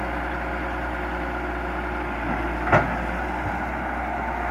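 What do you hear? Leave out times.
Hyundai Robex 130-W wheeled excavator's diesel engine running steadily while the machine works.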